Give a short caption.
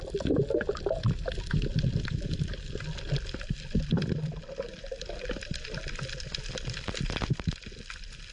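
Water heard underwater.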